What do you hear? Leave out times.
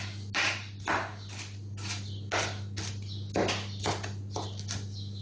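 Kitchen knife chopping a fresh tomato on a wooden cutting board.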